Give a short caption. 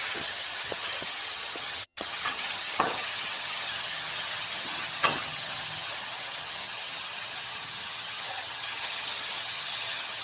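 Small onions, tomato and green chilli sautéing in hot oil in a stainless steel pan, sizzling steadily, while a steel spoon stirs them with scattered clicks and scrapes against the pan.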